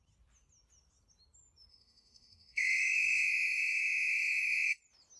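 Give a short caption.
Birds singing, with many small chirps and a low rustle of wind or handling.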